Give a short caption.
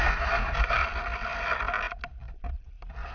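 Muffled underwater sound of spearfishing with a speargun.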